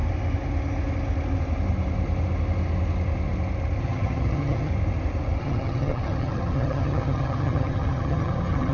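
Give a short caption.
Engine of a river cargo barge running steadily, with a low, even pulse.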